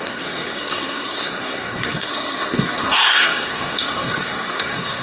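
Scarlet macaw giving one loud, harsh squawk about three seconds in. A few sharp clicks and faint chirps sound around it over a steady background hiss.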